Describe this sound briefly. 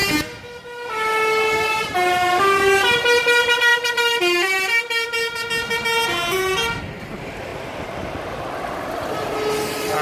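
Trucks' air horns sounding as a convoy of lorries drives past, over the run of diesel engines. Long held horn blasts come first.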